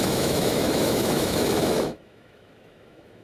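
Hot air balloon's propane burner firing in one blast of about two and a half seconds, starting and cutting off sharply.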